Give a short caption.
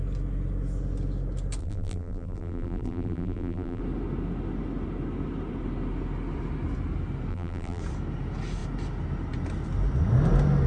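2003 Mercedes-Benz SL500's 5.0-litre V8 idling in Park, heard from inside the cabin.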